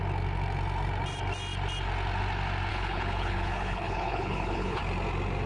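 Mahindra 415 DI tractor's four-cylinder diesel engine running steadily under load while pulling a spring-tine cultivator through the soil. Three short high chirps sound briefly about one and a half seconds in.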